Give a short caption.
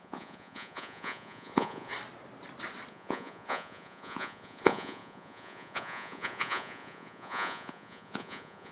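Tennis ball being hit back and forth: a string of sharp racket-on-ball knocks.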